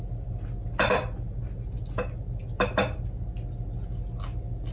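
Eating sounds at a table over a steady low hum: a handful of sharp clicks and smacks, the loudest about a second in, then a quick pair near three seconds.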